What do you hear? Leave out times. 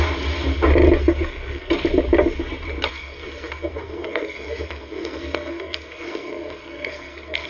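Ice hockey play heard from a camera on the goal: skate blades scraping the ice, with sticks and bodies knocking against the net and each other.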